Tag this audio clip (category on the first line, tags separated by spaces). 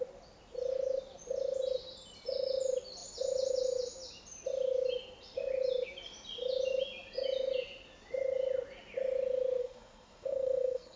Soundscapes > Nature
birds birdsong field-recording forest nature spring turtle-doves